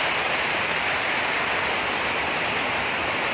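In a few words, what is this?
waterfall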